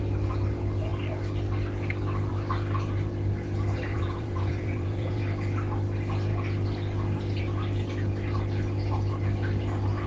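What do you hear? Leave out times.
Aquarium air pump humming steadily while air bubbles from a sponge filter gurgle and pop at the water surface in an irregular crackle.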